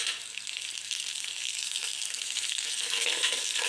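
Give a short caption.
Green mussels sizzling as they sauté in a pot, their shells clinking against one another and the pot as they are stirred about.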